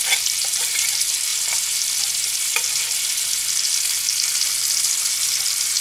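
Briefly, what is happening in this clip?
Bacon frying in an electric fry pan: a steady, dense sizzle of hot fat, with scattered light clicks and scrapes as a metal fork turns the strips.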